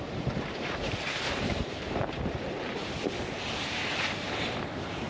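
Wind buffeting the microphone of a camera mounted on the outside of a moving Bronco, over a steady low rumble of the vehicle. The tyres swish through wet snow and slush, swelling louder twice.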